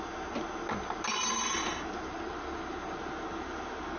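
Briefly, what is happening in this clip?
Pots and utensils being handled in a kitchen.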